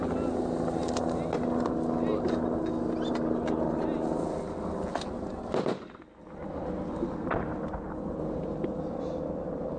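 A few sharp gunshot cracks, the loudest a close pair about six seconds in, over a steady humming drone that fades after the first few seconds.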